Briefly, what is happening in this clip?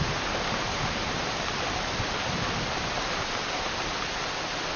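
Steady rain hissing.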